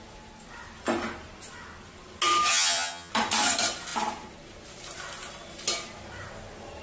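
Metal ladle clinking and scraping against the side of an aluminium pressure cooker while stirring a thin sambar: a handful of separate sharp knocks, busiest around the middle.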